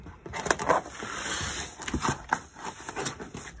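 A large taped cardboard box being handled and hauled up from the floor: rustling and scraping of cardboard with several knocks and bumps.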